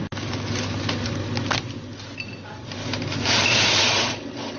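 Crisp deep-fried gobies tipped onto a ceramic plate: a dry, crunchy rustling clatter lasting under a second, about three and a half seconds in, after a single click earlier, over a steady low hum.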